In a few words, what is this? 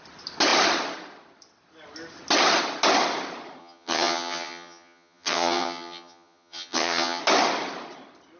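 handgun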